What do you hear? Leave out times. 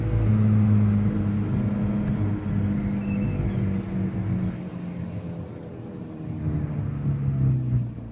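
Turbocharged four-cylinder engine of a Mk5 VW GTI with an upgraded K04 turbo and new Audi R8 coil packs and NGK spark plugs, heard from inside the cabin.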